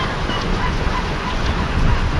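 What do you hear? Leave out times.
Birds calling outdoors: many short, scattered calls, some of them honking, over a constant low rumble.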